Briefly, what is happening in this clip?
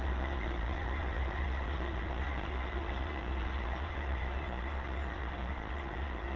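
TEM7 eight-axle diesel shunting locomotive's V12 diesel engine running under load as it hauls a freight train.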